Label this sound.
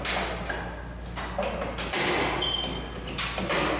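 air conditioner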